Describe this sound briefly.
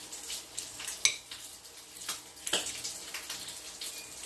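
A metal fork clinking and scraping against a plate during eating, with a few sharp clinks scattered through.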